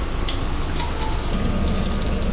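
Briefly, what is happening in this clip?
Battered chicken pieces deep-frying in hot oil in a wok: a steady sizzle full of small crackles and pops.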